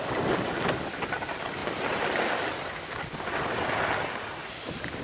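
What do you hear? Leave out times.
Skis hissing and scraping over packed snow while skiing downhill, rising and falling in swells with the turns, with wind noise on the microphone.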